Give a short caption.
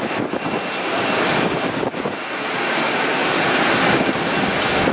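Boeing 777-300ER's GE90 turbofans as the jet comes in to land, touches down and rolls out: a loud, continuous rush of jet noise with a steady high whine running through it. The level drops abruptly a few times.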